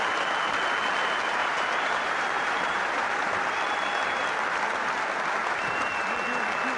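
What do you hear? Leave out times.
Large concert-hall audience applauding steadily.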